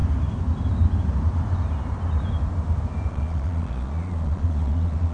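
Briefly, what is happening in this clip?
Wind buffeting the microphones as an unsteady low rumble, with a few faint, short bird calls through it.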